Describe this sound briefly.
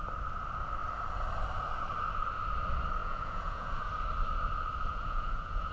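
Wind rumbling on the microphone of a camera mounted on a moving bicycle, over a steady high hum, with cars passing faintly on the adjacent road.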